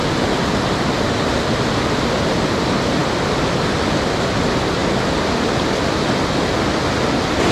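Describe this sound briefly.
Mountain stream rushing over boulders in whitewater rapids, a steady hiss of water.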